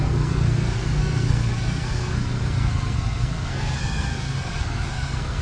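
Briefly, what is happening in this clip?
FPV racing quadcopter's motors and propellers whining in flight, the pitch wavering up and down with the throttle, over a steady low rumble.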